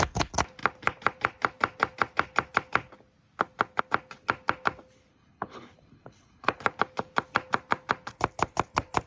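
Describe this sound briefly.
Knife slicing onions on a wooden cutting board.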